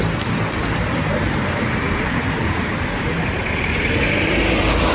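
Street traffic: car engines running at low speed, with a passing car's engine and tyre noise swelling near the end.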